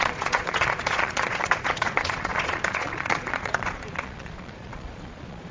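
Small audience applauding at the end of a sung bertso verse, the clapping dying away about four seconds in.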